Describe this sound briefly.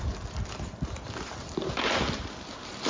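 Black plastic parcel wrapping being cut with a knife and torn open by hand, rustling and crinkling.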